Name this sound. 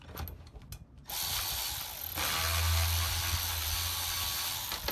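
power ratchet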